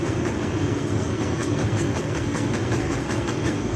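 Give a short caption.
Steady low hum of room noise, such as air conditioning.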